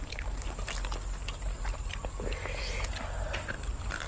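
Light scattered clicks and crackles of people handling and chewing crisp roasted food and herbs, over a low steady rumble.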